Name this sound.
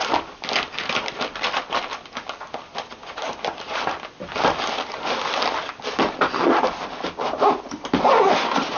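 broom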